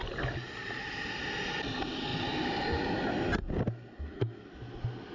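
Pool water sloshing and gurgling close to the microphone, with a sharp knock about three and a half seconds in.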